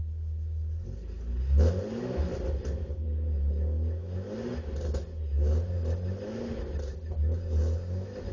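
Opel Monza GSE's engine running, its pitch rising and settling about four times, while the gear lever of the Getrag 265 five-speed gearbox is moved through the gears with a few light clunks.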